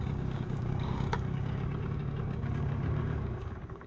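A motor running steadily with a low hum, fading out near the end.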